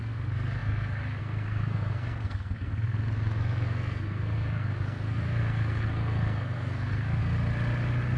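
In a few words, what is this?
ATV engine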